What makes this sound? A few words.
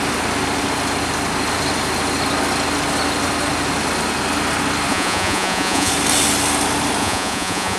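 chainsaw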